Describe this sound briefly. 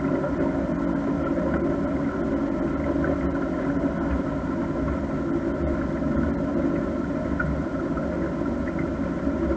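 Motorboat engine running steadily while the boat is under way, an even hum with no change in pitch.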